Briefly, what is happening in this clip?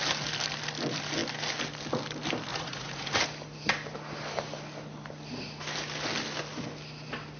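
A St. Bernard mix dog gnawing a marrow bone: irregular crunching and scraping of teeth on bone, a stream of small clicks.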